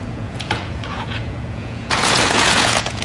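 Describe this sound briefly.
Knife chopping crisp lettuce on a plastic cutting board: irregular crunchy cuts.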